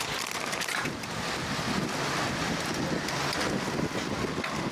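City street traffic with cars passing close by, heard through wind on the microphone of a moving bicycle, with a few sharp clicks scattered through it.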